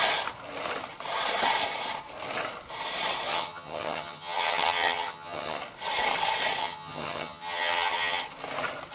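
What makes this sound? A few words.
knife scraping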